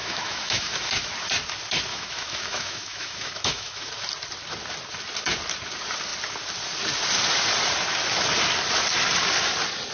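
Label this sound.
tool strikes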